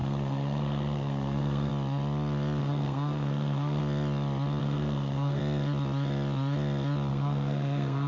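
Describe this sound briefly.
iBell two-stroke petrol chainsaw held at full throttle, its chain cutting through a dry, dead tree stump.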